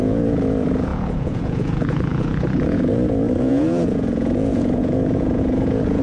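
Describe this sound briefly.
KTM 300 XC-W Six Days single-cylinder two-stroke dirt bike engine revving up and down while ridden over rough trail.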